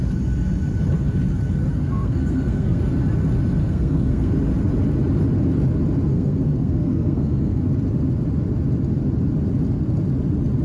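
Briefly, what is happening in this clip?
Jet airliner heard from inside the cabin during landing: a steady low rumble of turbofan engines and rushing air.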